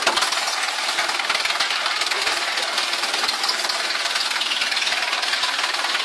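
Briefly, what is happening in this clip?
Industrial wood chipper rated 5–8 t/h running and chipping branches fed in on its conveyor.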